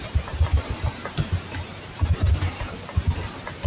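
Typing on a computer keyboard: irregular key clicks, some with a dull thump, at an uneven pace.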